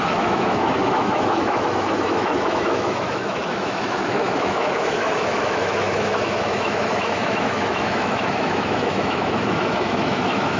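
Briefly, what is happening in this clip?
Leopard 2 main battle tank's diesel engine running, with a steady clatter of its steel tracks as it drives by.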